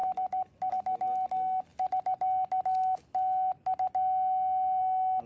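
Morse code (CW) sidetone from a low-power QRP transceiver: a single steady beep keyed on and off by hand on a straight key in short dits and longer dahs. One long held tone comes near the end.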